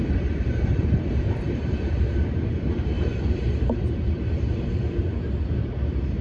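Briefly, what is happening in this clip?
Steady low outdoor rumble, easing slightly over time.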